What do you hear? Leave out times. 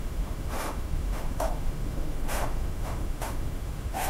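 Brown Sharpie felt-tip marker drawing short strokes on paper.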